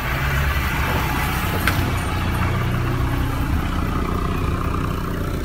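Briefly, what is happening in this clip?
Car engine idling steadily, a low even hum.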